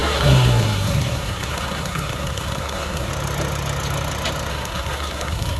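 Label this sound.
diesel engine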